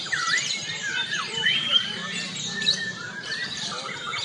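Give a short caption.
Several caged white-rumped shamas (murai batu) singing at once: a dense, unbroken overlap of whistles, sliding notes, chirps and quick repeated trills.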